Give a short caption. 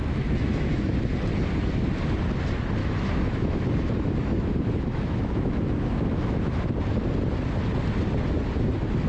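Steady wind rumble on a GoPro's microphone during a drive, mixed with the road and engine rumble of the moving vehicle.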